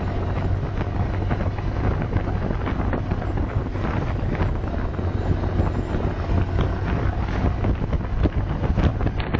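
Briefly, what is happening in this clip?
A motorcycle riding at road speed, heard through a bike-mounted dash cam's own microphone: engine running with steady wind and road noise, and the engine note rising and falling a few times. The sound is dull, with no top treble.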